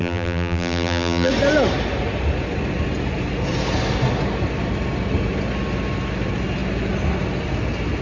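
Car engine idling steadily, a low even hum, while hands handle the hood switch wiring, with short rustles about a second in and again around four seconds.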